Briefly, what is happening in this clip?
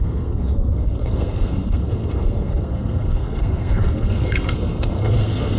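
Wind buffeting the microphone: a steady low rumble that rises and falls.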